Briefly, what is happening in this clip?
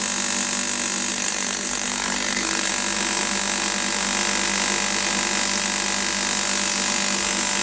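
ZIM-500 electric hammer grain grinder running steadily while it mills a grain mix.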